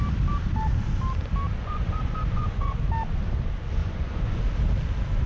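Airflow buffeting the microphone in flight, with a paragliding variometer beeping a quick series of short tones around half a second in that climb and then fall in pitch, signalling the glider rising in lift.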